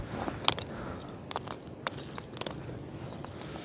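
Split wooden kindling sticks being picked through and set down: a few scattered light knocks and clacks of wood on wood.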